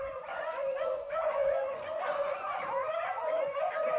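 A pack of beagles baying together, many voices overlapping without a break: rabbit hounds in full cry on a rabbit's trail.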